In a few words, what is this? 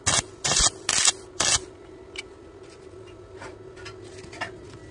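welder and grinder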